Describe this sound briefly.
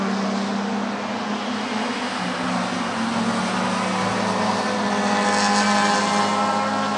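Four-cylinder engines of small 1300 cc touring cars (Lada, Samara, Zastava) running hard on a wet circuit.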